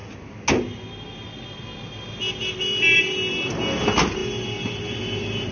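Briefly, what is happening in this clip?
Road vehicles running.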